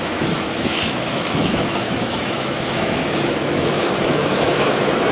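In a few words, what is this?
construction machinery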